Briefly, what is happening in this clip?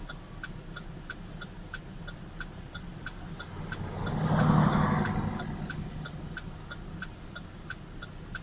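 Car interior while driving.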